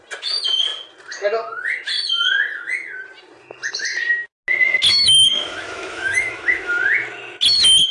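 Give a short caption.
Caged pet parrots whistling and screeching. Quick runs of short rising whistled notes and two long held whistles are broken by several sharp screeches.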